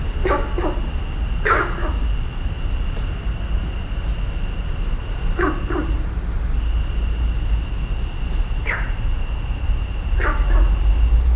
National Chiang Kai-shek Memorial Hall, Taipei - Frogs calling
Frogs calling, Sony PCM D50 + Soundman OKM II
台北市 (Taipei City), 中華民國, 4 June 2012, ~19:00